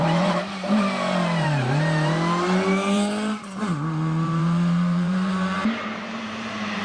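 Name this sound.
rally car engine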